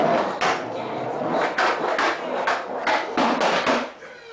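A skateboard and sneakered footsteps on a concrete floor: a run of irregular knocks and clatters, ringing briefly in a small room.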